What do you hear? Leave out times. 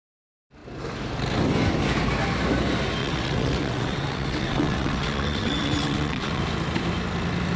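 Heavy construction machinery at work.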